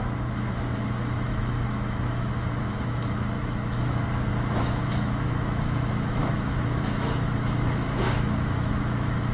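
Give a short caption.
Steady drone of a commercial kitchen's range-hood exhaust fan running over lit gas burners, with a low hum throughout.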